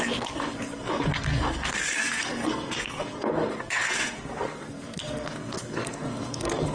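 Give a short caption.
Close-miked eating sounds: chewing and wet lip smacks on fried chicken and rice, with crispy breaded chicken torn by hand and a metal spoon scraping the plate. A steady low hum runs underneath.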